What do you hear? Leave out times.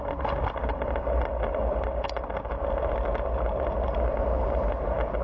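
Oxelo 7 kick scooter's wheels rolling steadily over paving slabs and asphalt, a continuous rumble with occasional light clicks.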